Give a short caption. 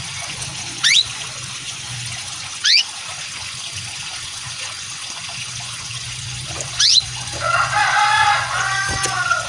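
Female canary in breeding condition calling to males.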